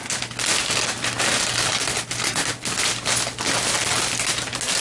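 Plastic poly mailer bag crinkling in irregular bursts as it is handled and pulled open by hand.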